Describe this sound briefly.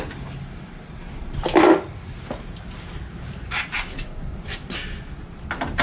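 Cordless drill-driver run in about ten short bursts, each spinning up and stopping, as it backs out the fasteners holding the lower front lamps of a 1995–2000 Chevy Tahoe. A few light clicks and knocks come between the bursts.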